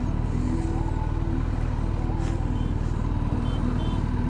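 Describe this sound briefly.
Kawasaki Z900's inline-four engine idling at a standstill, a steady low rumble mixed with road and wind noise.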